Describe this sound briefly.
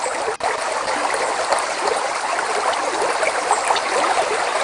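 Shallow river water running steadily over a stony bed, a continuous rushing babble.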